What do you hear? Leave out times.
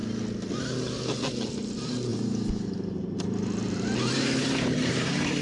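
Traxxas TRX-4 2021 Ford Bronco RC truck driving across grass.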